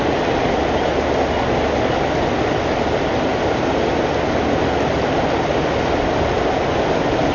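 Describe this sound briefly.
Steady rush of creek water spilling over a low dam and churning below it.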